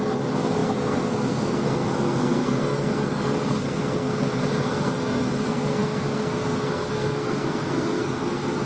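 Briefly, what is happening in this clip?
John Deere 8R tractors running steadily under load while pulling KMC six-row peanut pickers: a continuous diesel drone mixed with the noise of the pickers' machinery.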